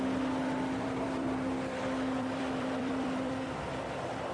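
Water jetting at full force from a large dam outlet pipe: a loud, steady rush, with a steady low tone held through most of it.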